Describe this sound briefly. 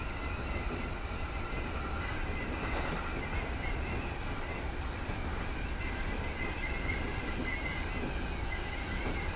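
E231-series electric commuter train running at speed, heard from inside the driver's cab: a steady low rumble of wheels on the rails with a constant high whine above it.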